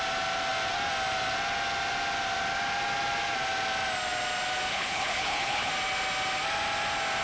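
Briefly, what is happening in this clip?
Small electric motor whining steadily with a high tone whose pitch wavers slightly up and down.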